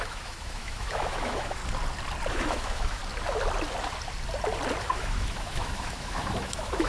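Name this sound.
water lapping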